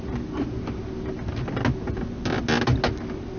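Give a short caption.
Plastic clips of a wood-grain dashboard trim strip snapping into place as it is pressed home by hand.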